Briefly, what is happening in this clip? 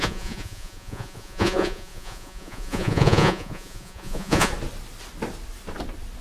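A series of irregular knocks and thumps, a few of them louder and longer.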